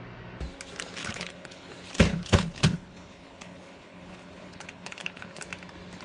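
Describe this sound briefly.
Plastic zip-top freezer bag crinkling and crackling in irregular bursts as it is handled, filled with apricot halves and pressed flat to seal.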